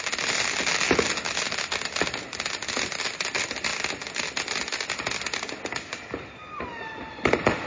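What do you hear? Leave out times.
New Year's fireworks and firecrackers going off.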